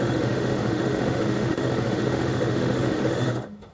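Electric sewing machine stitching through quilt block fabric at a steady speed, stopping abruptly about three and a half seconds in.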